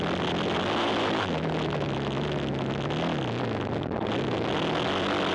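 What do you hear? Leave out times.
Quad bike engine racing, its pitch rising and falling again and again as the throttle opens and closes and it shifts gear.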